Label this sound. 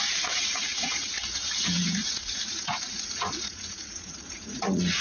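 frying pork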